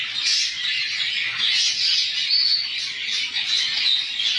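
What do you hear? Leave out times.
Many small cage birds chirping and chattering at once, a dense, unbroken wash of overlapping high-pitched calls.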